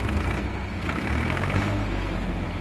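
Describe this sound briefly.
Massey Ferguson 5245 DI tractor's three-cylinder diesel engine running at idle, just started.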